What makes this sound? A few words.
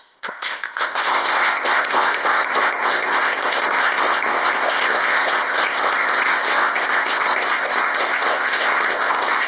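applause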